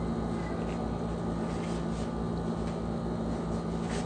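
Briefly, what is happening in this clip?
Steady low machine hum, with a couple of faint paper rustles as a paper collar pattern is handled on the cloth.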